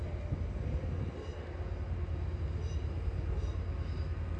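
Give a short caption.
An LNER Azuma passenger train pulling away over curved track, heard as a steady low rumble with faint high wheel squeals now and then.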